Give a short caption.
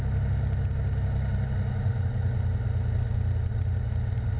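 Cirrus SR22's six-cylinder piston engine and propeller running steadily at low power, heard inside the cabin as a loud, low drone.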